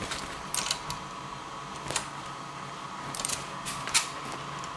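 A few faint, scattered clicks and light metallic taps from a milling machine's spindle being turned by hand, the long DTI bar swinging round onto a dial test indicator. A faint steady high hum runs underneath.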